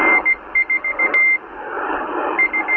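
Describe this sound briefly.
Morse code from the M12 Russian spy station received on shortwave through a Kenwood R-1000 receiver: a single high-pitched beep keyed on and off in dots and dashes, with short gaps between groups, over shortwave static that swells and fades.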